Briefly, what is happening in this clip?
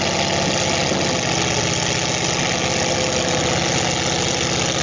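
Pickup truck's engine running steadily as the truck works through a deep mud bog, with a constant hiss over it.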